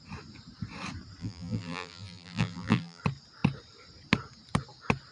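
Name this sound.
bark scraping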